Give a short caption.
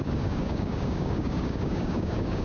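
Steady road and wind noise of a car travelling at highway speed: an even, low rushing with no engine note or other events.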